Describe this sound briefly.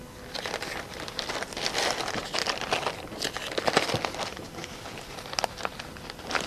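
Plastic bag and paper towel crinkling and rustling in irregular spurts as they are handled on a tabletop.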